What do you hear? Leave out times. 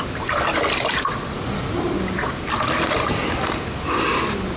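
Liquid pouring and trickling in a few short spells as ʻava (kava) is prepared in the bowl.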